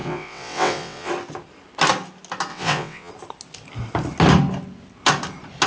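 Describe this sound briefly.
Handling knocks and thumps on a microwave oven's casing, several separate knocks with rustling in between.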